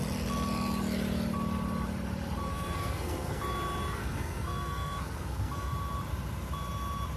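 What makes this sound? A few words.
reversing alarm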